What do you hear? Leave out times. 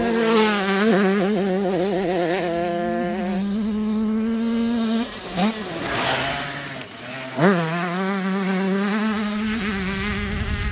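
Husqvarna TC85 85cc two-stroke dirt bike engine being ridden hard, revving up and falling back over and over, with brief dips and quick rises in pitch.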